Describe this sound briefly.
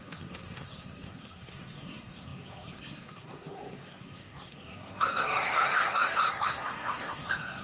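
Birds calling in the background: several short calls.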